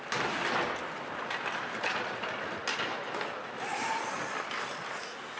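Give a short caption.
Ice hockey play on a rink: skates scraping and hissing on the ice.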